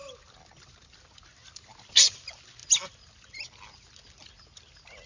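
A troop of gray langurs being hand-fed peanuts: a short steady pitched call near the start and again near the end, and two sharp cracks about one and a half and two and a half seconds in.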